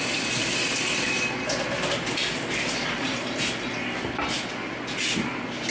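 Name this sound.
running water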